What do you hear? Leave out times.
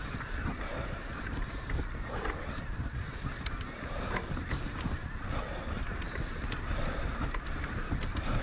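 Wind buffeting a helmet-mounted action camera's microphone while riding an electric mountain bike on a trail: a steady low rumble with tyre noise and scattered small clicks and rattles.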